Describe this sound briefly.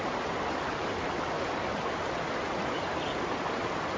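A steady, even rushing noise like flowing water, with faint short high chirps here and there. It runs unchanged across the cuts in the picture.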